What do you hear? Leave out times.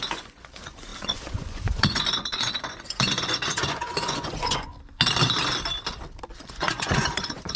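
Empty glass bottles and aluminium cans tossed one after another onto a heap of bottles and cans, clinking and clattering over and over, with rubbish in the bin being rummaged through between throws.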